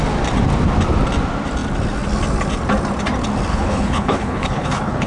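Riding noise of a bicycle heard from a handlebar-mounted camera: a steady rush from the tyres on pavement and air over the microphone, with two sharp clicks about three and four seconds in.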